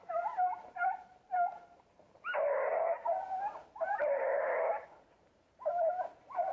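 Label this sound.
dog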